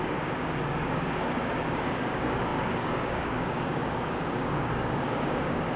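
Steady background noise: a low hum under an even hiss, with no sudden sounds.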